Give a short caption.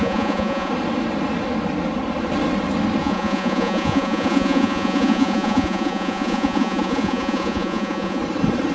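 Winter wind blowing steadily.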